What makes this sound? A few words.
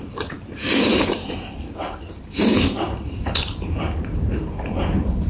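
person eating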